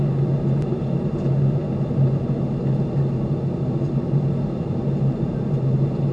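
Steady in-flight cabin noise of a Boeing 737-800 airliner: a constant drone of the jet engines and rushing air, with a low hum running underneath.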